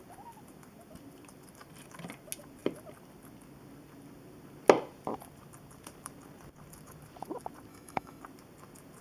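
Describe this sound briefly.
Two guinea pigs chewing and nibbling vegetables from a plate.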